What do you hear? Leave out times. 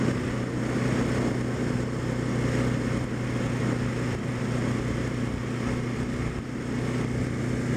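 Motorcycle engine running steadily as it is ridden.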